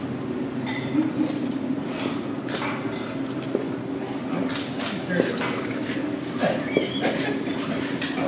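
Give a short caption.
Indistinct background chatter of several people in a hard-walled room, with scattered short clicks and clatters over a steady low hum.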